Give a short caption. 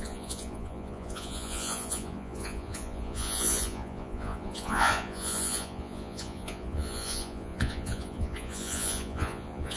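Close-miked eating sounds: wet chewing, smacking and finger-sucking as a man eats spicy mutton curry and rice with his hands, with breathing between mouthfuls. The sounds come in short, irregular bursts.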